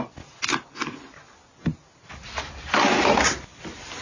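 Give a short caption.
Cosmetic bottles, jars and compacts being handled and set down on a hard surface: clusters of sharp clicks and taps with short rustling handling noise in between.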